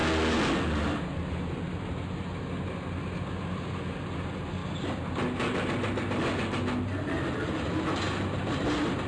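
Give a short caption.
Several Caterpillar hydraulic excavators, a 336D in front, running their diesel engines on demolition work.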